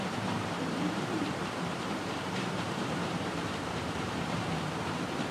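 A steady rushing hiss that holds at an even level, with faint voices underneath.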